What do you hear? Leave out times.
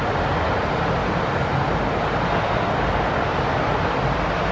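Steady low rumble of distant city traffic, an even wash of noise with no distinct events.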